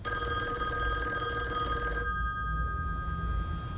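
Telephone bell ringing: one ring of about two seconds that starts just after the beginning and cuts off about halfway through, leaving a faint low hum.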